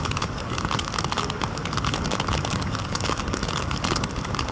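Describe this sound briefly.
Tropical-storm wind and rain beating on a waterproof camera housing: a dense crackling patter over a steady rush.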